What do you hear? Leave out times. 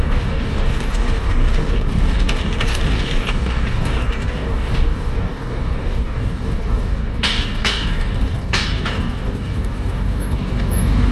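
City street traffic: motor vehicles running and passing.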